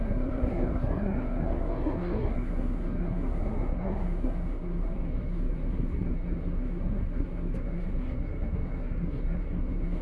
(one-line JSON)
{"title": "Taipei, Taiwan - in the MRT train", "date": "2012-10-05 22:04:00", "latitude": "25.06", "longitude": "121.52", "altitude": "11", "timezone": "Asia/Taipei"}